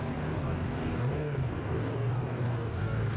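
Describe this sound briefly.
High-performance car engines accelerating one after another.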